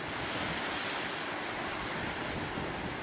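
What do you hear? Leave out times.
Sea surf washing with wind blowing across the microphone: a steady rushing noise that swells now and then, with a few short, low wind buffets.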